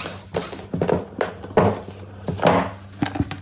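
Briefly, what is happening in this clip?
Silicone pop-it fidget toys, their bubbles pressed in one at a time.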